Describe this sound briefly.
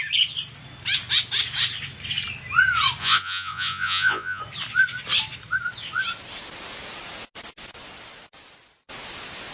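Many small birds chirping and whistling in quick, overlapping calls, some notes sliding up and down.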